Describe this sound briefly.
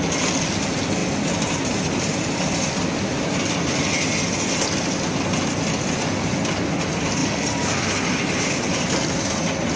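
Stainless steel continuous peanut fryer line running, its mesh conveyors and drive motor making a steady mechanical clatter and rumble.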